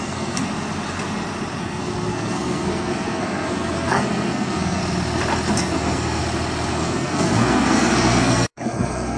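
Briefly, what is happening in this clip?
Diesel engine of a tracked hydraulic excavator working steadily.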